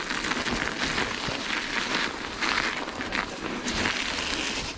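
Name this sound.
bicycle tyres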